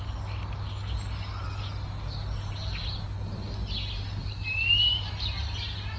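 Small birds chirping in scattered short notes, with a clear rising whistle about four and a half seconds in and a falling whistle near the end, over a steady low rumble.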